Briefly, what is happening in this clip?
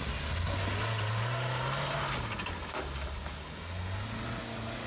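Saturn sedan's engine revving hard and easing off several times as the car is thrashed around a grassy field.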